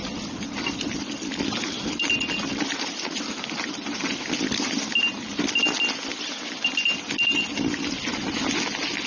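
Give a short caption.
A small metal bell on a bicycle jingling irregularly, shaken by the bumps of riding a rough dirt track. Short clinks come in clusters, with scattered knocks and a steady low hum of the ride underneath.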